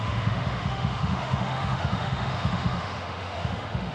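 Football stadium crowd noise from a packed stand: a steady hum of many voices, with no single shout standing out.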